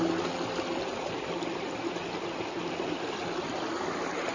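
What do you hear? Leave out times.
Shallow creek running over rocks and gravel: a steady rush and trickle of water.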